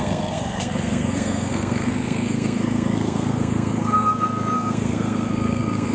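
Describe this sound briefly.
Backpack petrol brush cutters running steadily at working speed while cutting grass, a continuous engine drone.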